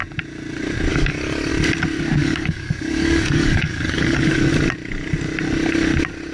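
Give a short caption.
Dirt bike engine heard from on board, the throttle opening and closing in repeated swells as the bike picks its way along a rough trail. Frequent sharp knocks and clatter come from the bike jolting over bumps and roots.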